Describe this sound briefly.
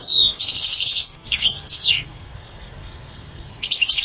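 European goldfinch singing.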